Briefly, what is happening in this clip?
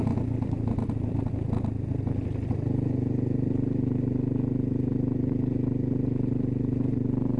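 Suzuki S40 Boulevard's 650cc single-cylinder engine running at cruising speed on the open road.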